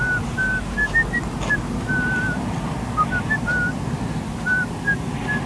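Soft whistling: a slow run of short, clear notes stepping up and down like a tune, with a faint click just as it begins.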